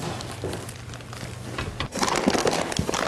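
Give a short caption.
Plastic wrap crinkling and rustling as a wrapped cast iron bandsaw table is lifted out of its styrofoam packing.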